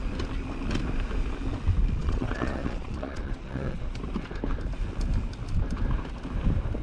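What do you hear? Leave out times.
Mountain bike riding down a dirt trail: wind buffeting the microphone over a steady rumble of tyres on dirt, with frequent clicks and knocks from the bike over bumps.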